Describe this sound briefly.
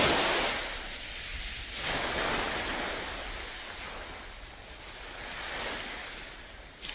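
Small waves washing onto a sandy beach.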